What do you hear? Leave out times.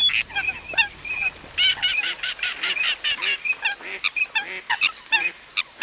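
A mixed flock of common coots and ducks (teal and pintail) calling.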